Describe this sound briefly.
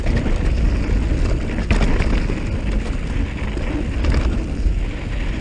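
Mountain bike descending a dirt singletrack at speed: wind rumbling over the action camera's microphone, tyre noise on dirt, and the bike rattling and clacking over bumps.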